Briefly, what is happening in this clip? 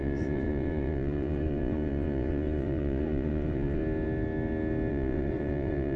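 Airliner cabin during the climb: a steady engine drone, with a hum of several held tones over a constant rush of air noise.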